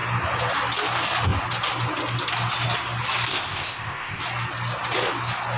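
Irregular crisp clicks and rustles of dry breadcrumbs and squid pieces being tossed and pressed by hand in a bowl, with a sharper click a little past the middle.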